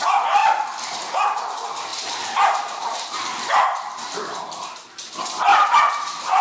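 Small dogs barking repeatedly during rough play, sharp barks coming about once a second.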